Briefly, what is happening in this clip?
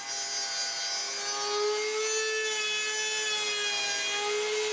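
Craftsman router running and cutting into OSB sheet along a circle jig, a steady high motor whine.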